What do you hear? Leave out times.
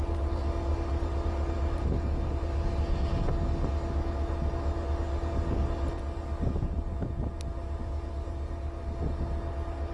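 Freight train of covered hoppers and tank cars running on the rails: a steady low rumble with a steady hum over it.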